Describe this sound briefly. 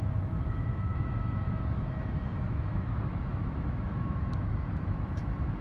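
Steady in-cabin noise of an Airbus A350-900 on its descent: the low rumble of airflow and the Rolls-Royce Trent XWB engines, heard from a window seat over the wing.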